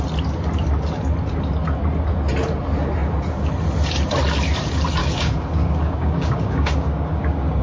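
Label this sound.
water tap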